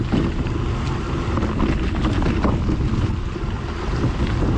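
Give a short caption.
Wind buffeting a camera microphone on a moving mountain bike: a steady low rumble, with scattered faint clicks and knocks from the bike.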